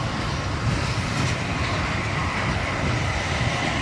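Speno RR32 M5 rail-grinding train running past, a steady low rumble with a faint steady whine over it.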